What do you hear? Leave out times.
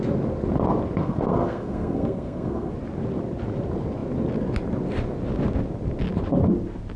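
Handling noise from carrying bags and a camera on the move.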